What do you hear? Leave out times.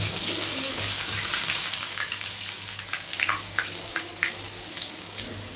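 Rava-coated pomfret frying in hot oil in a kadai: a steady sizzle with scattered crackles and pops.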